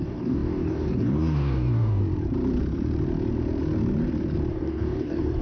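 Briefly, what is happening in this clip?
Kawasaki KX250XC two-stroke dirt bike engine running under throttle and revving.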